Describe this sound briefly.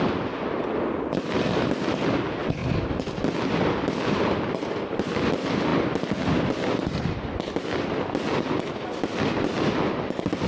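Fireworks display.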